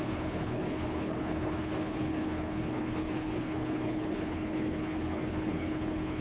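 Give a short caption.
Kubota SVL95 compact track loader's diesel engine running steadily under load, driving a Skid Pro 84-inch snow blower that is throwing snow, with a steady droning tone.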